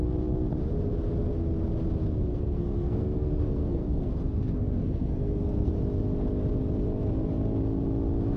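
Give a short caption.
Engine of a moving vehicle running steadily over a heavy low rumble.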